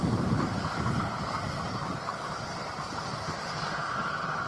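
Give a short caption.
Rake of passenger coaches rolling past on the rails, the sound fading steadily as the train draws away until it has nearly died out.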